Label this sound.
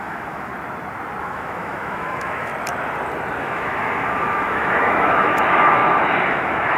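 jet airliner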